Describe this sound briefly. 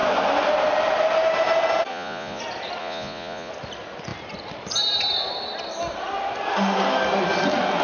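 Basketball game sound from the arena: a ball dribbled on the hardwood court amid the voices of a large crowd, cut from play to play.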